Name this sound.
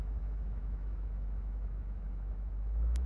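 car engine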